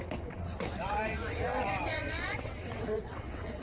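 A pitched softball hitting the catcher's mitt with one sharp pop a little under a second in. Drawn-out shouting voices follow.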